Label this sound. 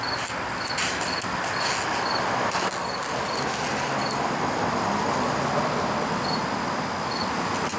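cricket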